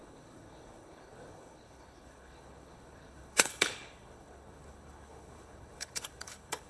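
A .22 FX Indy pre-charged pneumatic air rifle fires once at its 30 ft-lb full-power setting: a sharp crack, then a second sharp smack about a quarter second later. A couple of seconds after that comes a run of quick metallic clicks as the cocking lever is worked to load the next pellet. A bird sings faintly before the shot.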